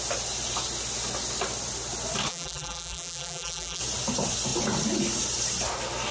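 Kitchen tap running into the sink as spinach is rinsed under it, with a few light knocks about halfway through.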